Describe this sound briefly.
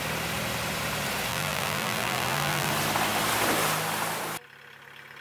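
Off-road 4x4 engine running under load, its pitch rising and falling with the throttle, under a loud steady rushing noise.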